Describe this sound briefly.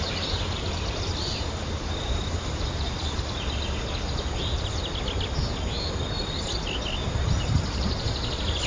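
Small birds chirping and trilling in short repeated phrases over a low, gusting rumble that swells now and then and is the loudest part. A thin steady high tone runs underneath.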